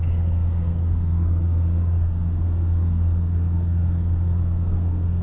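Steady low engine drone and road noise heard from inside a vehicle's cabin while cruising at highway speed.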